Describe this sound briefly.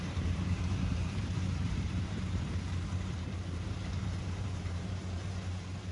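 Kubota rice combine harvester running steadily while cutting rice: a constant engine drone with the rush of its cutting and threshing machinery.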